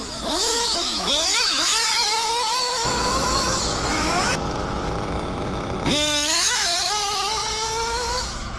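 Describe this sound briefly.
HOBBYTECH B213 two-stroke nitro engine in an RC buggy, revving up and down in quick rising and falling sweeps as the throttle opens and closes.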